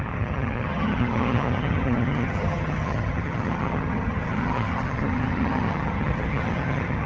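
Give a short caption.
Outdoor city background with distant road traffic and a low tone that wavers up and down in pitch; no train passing.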